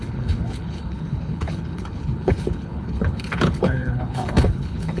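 Steady low machinery rumble with scattered clicks and a few sharper knocks between about three and four and a half seconds in.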